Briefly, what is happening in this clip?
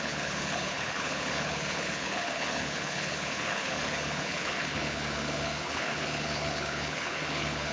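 Concrete mixer truck's diesel engine running steadily.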